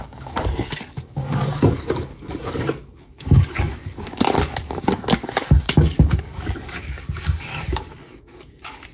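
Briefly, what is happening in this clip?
Cardboard box and clear plastic bag being opened around a spool of 3D-printer filament: irregular tearing, rustling and crinkling of packaging.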